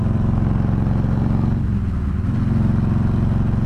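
Harley-Davidson Electra Glide's V-twin engine running steadily at highway cruising speed, heard from the rider's seat. About halfway through, the engine note dips briefly.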